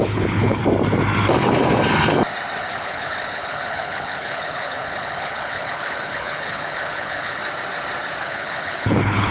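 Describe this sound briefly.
Engine of a tracked self-propelled howitzer running with a low rumble.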